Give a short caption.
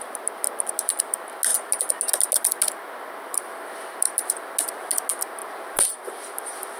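Computer keyboard typing.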